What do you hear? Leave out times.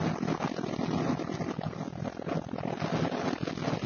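Steady engine drone with tyre and wind noise, heard from inside a vehicle's cab cruising at highway speed.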